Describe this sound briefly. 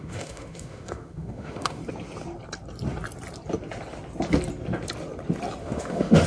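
Close-up sounds of a person chewing a salad of lettuce, with short crunches and small clicks throughout.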